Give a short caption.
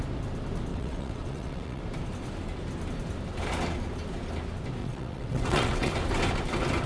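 MAN A20 Lion's City Ü city bus running, its engine a steady low rumble.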